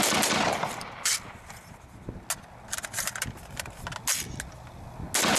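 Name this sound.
rifle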